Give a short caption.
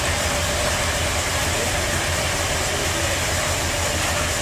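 Sawmill machinery running steadily: a continuous low engine-like hum with a faint steady tone above it.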